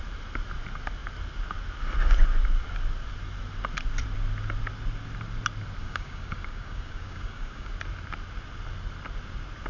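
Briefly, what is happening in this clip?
Wind buffeting the camera microphone as a low, uneven rumble.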